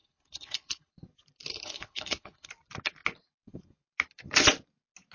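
Light clicks and knocks of a chainsaw's plastic top cover being fitted and seated over the engine, with two louder knocks near the end.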